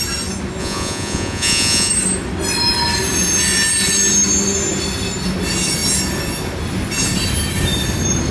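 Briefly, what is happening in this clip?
Freight train of covered hopper cars rolling past at track side: steady rumble of wheels on rail with high-pitched wheel squeals coming and going throughout.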